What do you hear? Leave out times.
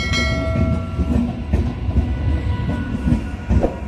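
Local passenger train running past close by, its wheels clattering rhythmically over the rail joints.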